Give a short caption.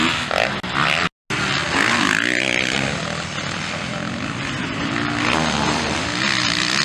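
MX1 motocross dirt bikes racing, their engines revving up and down through gear changes as they pass.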